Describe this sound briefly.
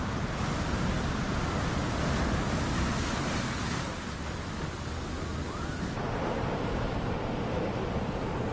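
Ocean surf: waves breaking and washing over rocks and sand in a steady, loud rush, with some wind on the microphone.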